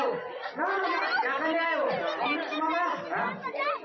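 Speech only: actors speaking stage dialogue, with more than one voice.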